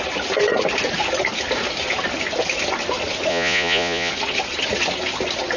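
A metal pot lid clanks once as it is set on the cooking pot, about half a second in. Then small clicks of chopsticks against ceramic bowls over a faint steady hiss.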